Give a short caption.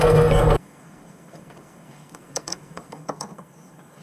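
Benchtop drill press running, its countersink bit cutting into a steel flat bar.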